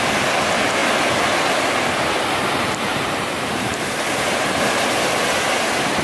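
Small surf waves breaking on a sandy beach and washing up the shore: a steady rush of white water.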